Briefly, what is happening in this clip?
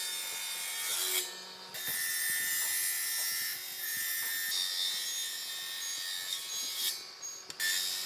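A power tool running steadily against hardwood, cutting or abrading it, with three short breaks.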